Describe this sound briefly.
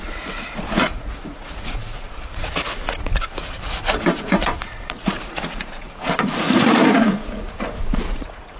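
Scattered metal clanks and knocks from a homemade steel ammo-can wood stove being handled and set up, a few ringing briefly.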